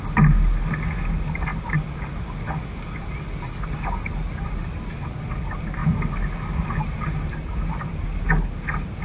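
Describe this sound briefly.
Small sailing dinghy under way: water splashing and slapping against the hull, with wind gusting on the microphone and irregular short knocks and clicks from the boat.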